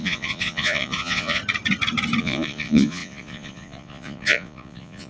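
An engine running with a fast, even clatter that fades after about three seconds, with two sharp knocks about three and four and a half seconds in.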